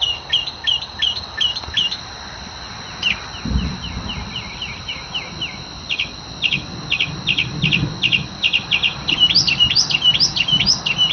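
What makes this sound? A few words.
thunder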